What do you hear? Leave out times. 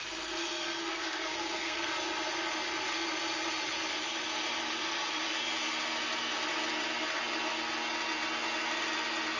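Handheld angle grinder running steadily as it cuts a straight line through a painted sheet-metal panel, throwing sparks.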